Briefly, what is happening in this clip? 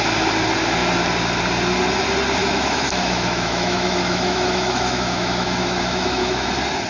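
Kubota M6040SU tractor's diesel engine running steadily as it drives a rotary tiller through flooded paddy mud.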